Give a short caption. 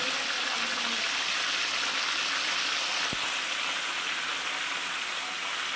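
Beef and chicken drumsticks frying in hot oil in a cast-iron kazan, a steady sizzling hiss with a few light clicks.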